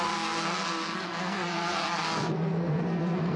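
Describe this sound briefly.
Off-road race buggy engines running hard, several at once, their pitch rising and falling repeatedly as the drivers rev, shift and lift through the corners.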